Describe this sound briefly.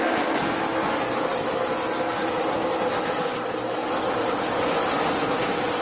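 NASCAR stock cars racing past at full speed, their many V8 engines blending into one loud, continuous drone.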